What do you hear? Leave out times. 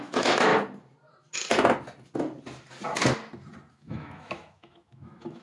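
A wooden drawer box being handled and worked on a tiled floor.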